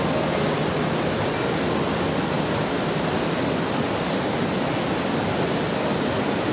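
Rhine Falls: the steady, loud rush of a large waterfall, its water crashing over and around rock outcrops.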